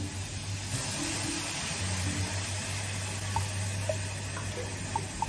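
Water poured into a hot saucepan of stir-fried vegetables on a gas burner, hissing and sizzling as it hits the pan, then small bubbling pops as it starts to simmer, over a steady low hum. A sharp knock sounds just after the start.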